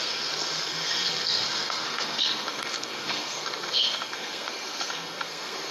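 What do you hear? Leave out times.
Outdoor background hiss with faint, short, high chirps of small birds now and then, and a few sharp clicks.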